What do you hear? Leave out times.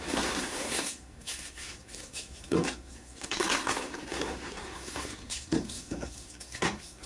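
Dyed, baked gym chalk being crushed.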